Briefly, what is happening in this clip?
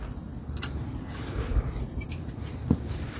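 A few faint, sharp little clicks and taps, spaced irregularly over a low, quiet background.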